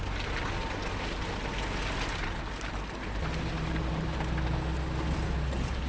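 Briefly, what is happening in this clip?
Suzuki Jimny driving in rain.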